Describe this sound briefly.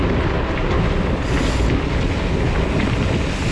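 Wind rumbling loudly and steadily on the microphone of a camera mounted on a mountain bike ridden fast along a dirt forest trail, with the bike rattling over the ground and a few sharp knocks from bumps.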